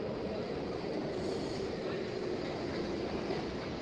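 New York City subway train running slowly through a station, heard from aboard: a steady, loud rumble and rattle of the wheels on the track.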